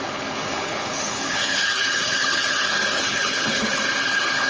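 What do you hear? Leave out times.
Laguna bandsaw running.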